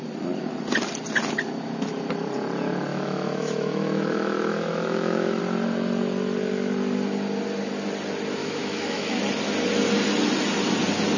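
A few sharp clicks about half a second in, then a steady engine hum whose pitch drifts slowly up and down. It grows a little louder, with rising hiss, near the end.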